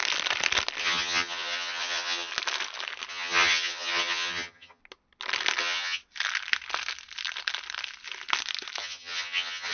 Sound effects > Objects / House appliances
OBJPack Cellophane
Handling and crushing cellephane style food packaging in my hand in a small office.
crush, food